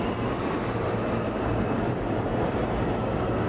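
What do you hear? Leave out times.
R160 subway train with Siemens propulsion pulling out of the station.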